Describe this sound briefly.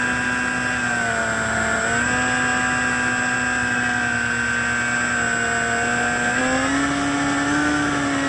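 Electric pusher motor and propeller of a Bix3 RC plane whining, picked up by an onboard camera; its pitch drops and rises several times as the throttle is changed, over a rush of wind noise.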